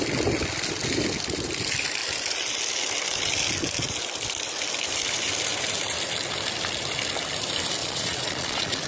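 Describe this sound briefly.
Water gushing from an outdoor shower pipe and pouring onto the ground.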